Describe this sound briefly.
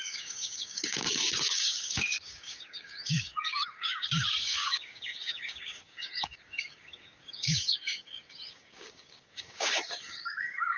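Birds chirping and tweeting in scattered bursts, with a few brief clicks.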